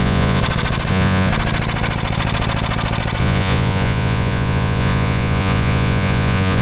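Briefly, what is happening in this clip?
The 10 hp Tecumseh engine of a 1998 Yard Machines by MTD chipper/shredder running steadily just after a cold start.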